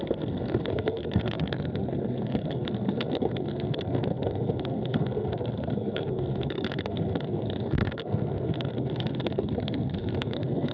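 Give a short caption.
Cyclocross bike ridden hard over a rough race course: a steady rush of wind and tyre noise with frequent rattling clicks and knocks from the bike.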